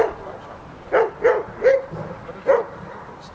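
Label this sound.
dog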